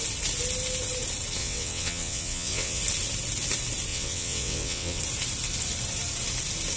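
Marinated chicken legs (chicken inasal) sizzling over a charcoal grill as they are turned with tongs, a steady hiss.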